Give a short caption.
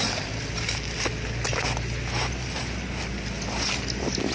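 A narrow-bladed spade chopping and scraping into dry, stony soil to cut out a sapling's root ball, with irregular crunching strikes.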